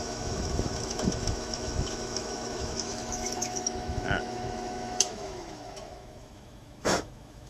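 Drill press running with a steady multi-tone hum as a letter F drill bores through a cast-iron hand wheel hub. About five seconds in it is switched off with a click and winds down, and near the end there is one short burst of noise.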